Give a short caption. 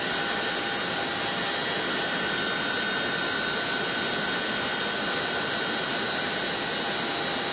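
CH-47 Chinook's twin turboshaft engines and rotor drive running, heard from inside the cabin as a steady loud whine with several high tones over a noisy rush.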